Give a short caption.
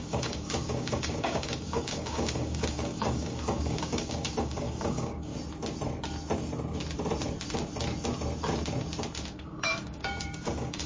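Black sesame seeds crackling and popping rapidly as they dry-roast in a steel kadai, heard as a dense run of small sharp pops, the sign that the seeds are roasting through.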